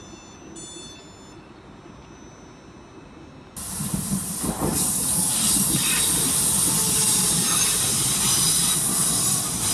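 Electric multiple unit train running past on the adjacent track: a loud, even rushing hiss over a low rumble that starts abruptly about three and a half seconds in.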